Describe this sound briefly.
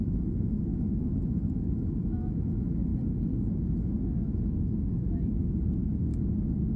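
Cabin noise of a Ryanair Boeing 737 rolling along the runway after touchdown: a steady low rumble of engines and wheels.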